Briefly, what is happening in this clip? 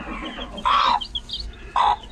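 A mother hen clucking over her chicks, mixed with the chicks' high peeping.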